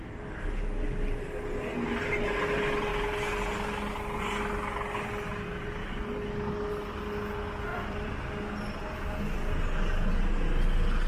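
Road traffic: a motor vehicle running close by, with a steady engine hum and a low rumble that grows louder near the end as it passes.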